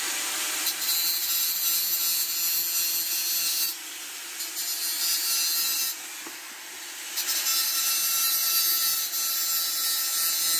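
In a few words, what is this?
angle grinder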